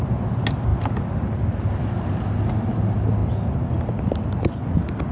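2020 Indian Roadmaster Dark Horse's Thunder Stroke 116 V-twin idling with a steady low rumble. Sharp clicks come about half a second in and again near the end.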